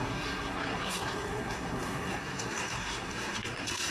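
Steady low background hum in the room, with a few faint short clicks.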